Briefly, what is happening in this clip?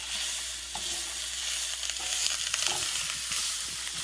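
Food frying in a frying pan: a steady sizzle with scattered sharp crackles and pops.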